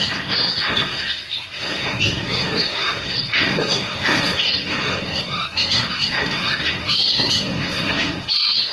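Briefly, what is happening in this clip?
A flock of small caged songbirds chirping in many short, high calls, mixed with brief wing flutters.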